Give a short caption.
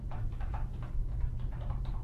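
Computer keyboard keystrokes, typed in irregular quick runs with short pauses, over a steady low electrical hum.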